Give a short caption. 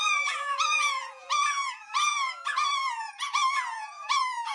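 Four Chihuahuas howling together in a continuous chorus of high, wavering, overlapping howls.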